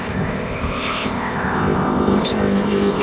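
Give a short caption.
Highway traffic passing.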